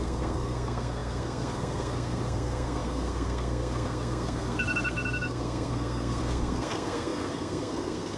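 Portable cassette gas stove burning on high under a lidded steaming pot, a steady low hum with a hiss. About four seconds in, a smartphone timer beeps briefly as it runs out. The hum stops near the end as the burner is turned down to low.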